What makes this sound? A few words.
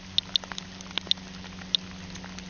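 Geiger counter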